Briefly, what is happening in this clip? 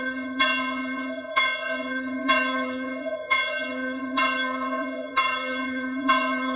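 Church bells ringing for Mass: a large bronze bell and smaller bells swinging and striking in a steady, regular rhythm, their tones overlapping into a continuous ring with a pulsing low hum underneath.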